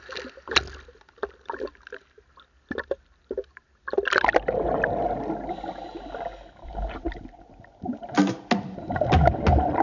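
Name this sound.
water splash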